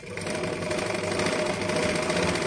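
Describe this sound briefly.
Sewing machine stitching through fabric in two runs.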